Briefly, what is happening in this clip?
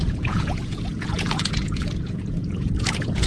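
Sea water lapping and splashing against the hull and bamboo outrigger of a small outrigger boat.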